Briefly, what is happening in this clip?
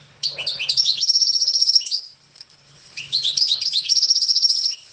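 Caged male finch singing.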